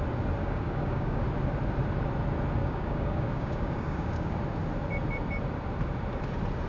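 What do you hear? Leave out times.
Car interior noise while driving.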